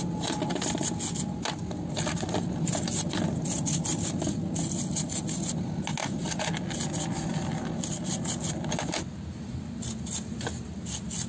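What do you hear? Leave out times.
A bristle paintbrush scrubbing small steel gears from a Bosch GSR 12-2 drill's planetary gearbox in a tub of gasoline, a continuous wet brushing noise. A few sharp metallic clicks as the gears knock against each other and the tub.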